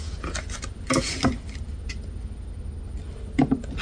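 Acrylic quilting ruler and paper-backed fabric pieces being handled and repositioned on a cutting mat: a few short rustles and knocks, the loudest pair just after a second in, with small clicks near the end.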